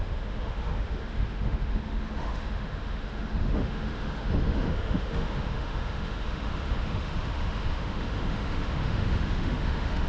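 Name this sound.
outdoor ambience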